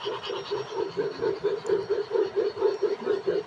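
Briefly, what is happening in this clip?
MTH O scale Great Northern Z-6 Challenger model steam locomotive, its onboard sound system chuffing in a rapid, even rhythm as it hauls a heavy train past.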